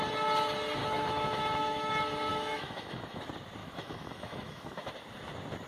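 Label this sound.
train horn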